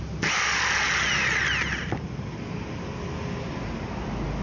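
Makita 4328 jigsaw run briefly: a sudden burst of noise of about a second and a half that cuts off sharply, then quieter handling.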